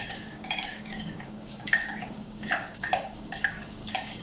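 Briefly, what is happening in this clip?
Washed rice frying in hot oil in a frying pan with a faint sizzle, over repeated short clinks and taps of a cup against the pan as the rice is shaken out.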